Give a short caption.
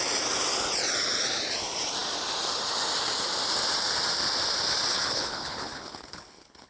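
Magic Cube Mini ground fountain firework spraying sparks with a steady hiss and crackle.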